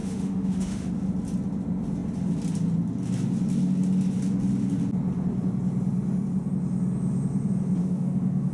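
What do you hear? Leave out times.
Cabin sound of a KiHa 185 diesel railcar under way: the diesel engine drones steadily under power.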